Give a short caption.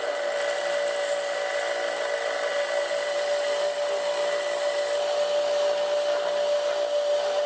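Power drill boring into a black cast-resin knob clamped in a metal vise, the motor running steadily.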